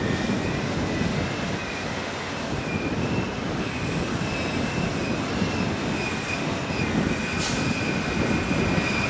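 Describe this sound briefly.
Heavy earthmoving machinery at work: diesel engines running, with high-pitched metallic squealing and clanking over them.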